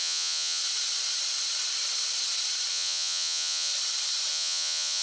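Keimling PB 150 personal blender running steadily, blending grated pumpkin with water: an even, hissy whir with a faint hum that sinks slightly in pitch in the second half.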